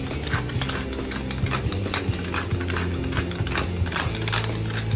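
Hand-twisted pepper mill grinding peppercorns onto meat: a run of dry ratcheting clicks, about three a second.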